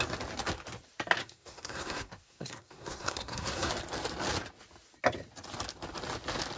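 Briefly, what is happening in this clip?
Plastic sack of split firewood rustling and crinkling as it is handled, with irregular knocks of wooden blocks set down on a stone floor.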